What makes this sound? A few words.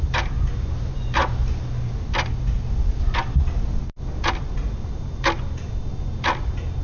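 clock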